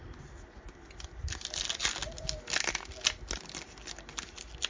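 Foil wrapper of a Topps Finest baseball card pack being torn open and crinkled by hand. A dense run of sharp crackles starts about a second in, then thins to scattered crinkles.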